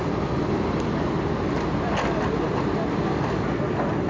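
Steady low rumble of ship engines heard from the deck, with one brief sharp sound about two seconds in.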